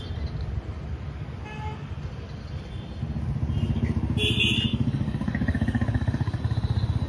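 A motor vehicle engine running close by, its low pulsing getting louder from about halfway through. A short, high toot sounds just before the middle.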